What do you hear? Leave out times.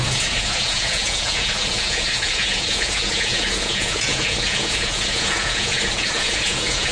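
Chayote and tofu with spices sizzling in a pan on a gas stove, a steady hiss.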